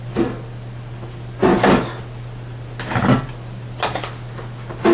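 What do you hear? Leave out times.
Household items being moved around and set down on a table.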